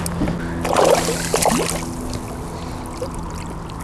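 Water splashing and trickling as a hooked estuary perch is lifted at the surface and scooped into a landing net, with a few short splashes between one and two seconds in.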